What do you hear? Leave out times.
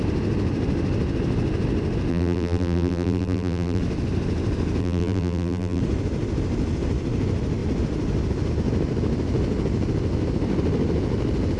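Helicopter in level flight heard from inside the cabin: a steady, loud, low-pitched rotor and engine drone that does not change.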